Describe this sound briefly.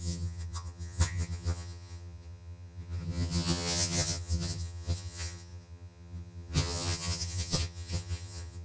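Flat steel blade slicing through a bar of soap carved into small cubes, with crisp crunching strokes as the cubes snap off and scatter onto a pile of soap bits.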